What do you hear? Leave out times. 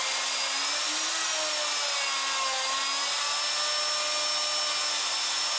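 Router running at full speed, its 45-degree bit cutting a bevelled groove into the edge of a melamine cabinet door, a loud high whine with a slight dip in pitch as it takes the load.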